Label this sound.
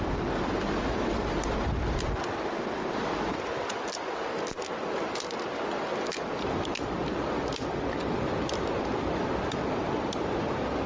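outdoor ambience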